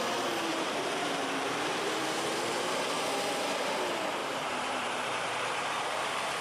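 Diesel semi-trucks hauling shipping containers driving past close by: a steady mix of engine and tyre noise, with faint shifts in engine pitch.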